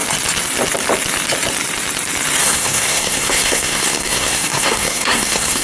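Vegetable pancake frying in oil in a pan, sizzling faintly with scattered small crackles and pops. One sharper pop comes about five seconds in.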